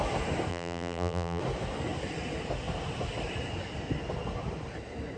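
Kintetsu 8A series electric train passing close by, its wheels clattering over the rails. The noise fades away near the end as the last car goes past.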